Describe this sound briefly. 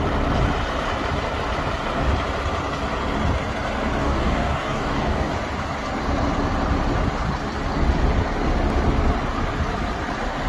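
MAN TGS 26.440 hooklift truck's diesel engine idling steadily.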